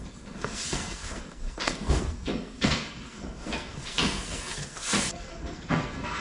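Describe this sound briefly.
Large sheets of corrugated cardboard being slid and pressed against a piece of furniture: irregular scraping rustles and dull knocks.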